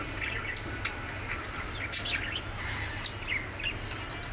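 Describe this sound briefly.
Pair of budgerigars chirping and chattering.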